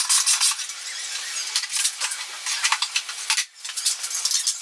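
A hand ratchet clicking quickly for about the first second, then scattered clicks and rubbing as a loosened plastic motorcycle fairing panel is handled.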